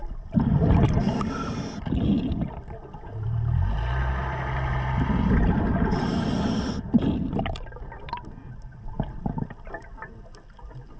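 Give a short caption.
Scuba diver breathing through a regulator underwater.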